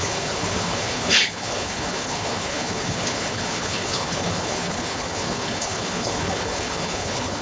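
Shower running: water spraying steadily from the showerhead in a tiled shower stall. One brief high-pitched sound about a second in.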